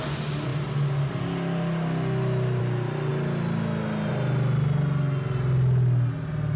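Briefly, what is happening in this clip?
Supercharged and turbocharged Chevrolet Camaro ZL1 6.2-litre V8 making a full-throttle pull on a chassis dyno.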